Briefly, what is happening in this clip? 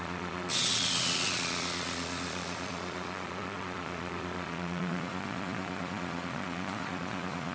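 Air-ride suspension valves on a bagged Nissan D21 pickup venting air in four hissing bursts, two of them with a falling whistle as the pressure drops, over a steady low mechanical hum.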